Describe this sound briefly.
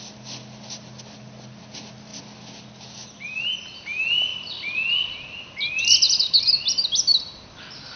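European robin singing.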